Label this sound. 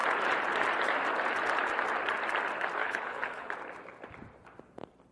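audience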